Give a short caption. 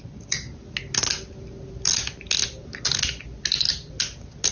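Metal Toys DZ Top D fidget toys, one zirconium and one stainless steel, worked in the hands: short runs of sharp metal clicks as the parts pivot and snap.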